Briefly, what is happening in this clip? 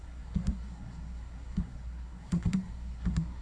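Computer mouse and keyboard clicking: about ten sharp clicks spread unevenly, a few in quick pairs, over a steady low hum.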